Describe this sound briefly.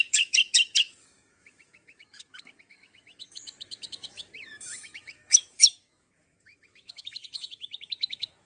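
Caged cucak kombo songbird singing: fast high trilled phrases broken up by many sharp single chirps.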